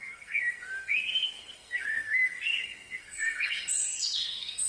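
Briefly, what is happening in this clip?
Songbirds singing.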